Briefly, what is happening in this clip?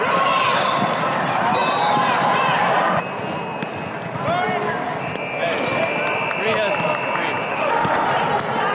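Basketball game in play in a large gym: a ball dribbling and bouncing on the hardwood floor amid the voices of players and spectators, with a few short high-pitched tones.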